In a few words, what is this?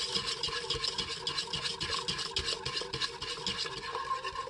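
whisk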